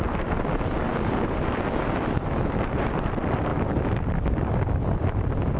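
Storm wind buffeting the microphone: a steady, loud rumbling wind noise with no separate events.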